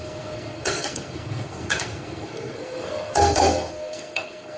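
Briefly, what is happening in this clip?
Stainless steel ladle clinking and scraping against a steel cooking pot and a steel bowl while broth is ladled over rice: a series of irregular sharp clinks, some ringing briefly.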